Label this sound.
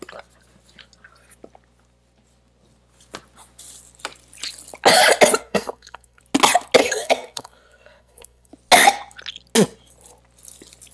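cough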